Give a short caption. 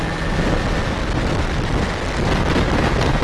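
BMW K1200R Sport's inline-four engine running on the road, half buried under heavy wind noise on the microphone.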